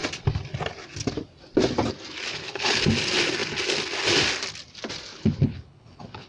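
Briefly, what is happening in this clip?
Plastic bag crinkling and rustling as a soldering station unit is pulled out of its wrapping, with short knocks from handling.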